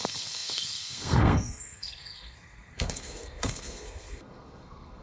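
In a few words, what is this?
knife cutting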